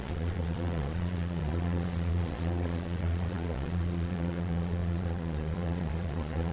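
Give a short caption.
Motorboat engine running steadily under way, a low drone, over the rushing and churning of the propeller wash in its wake.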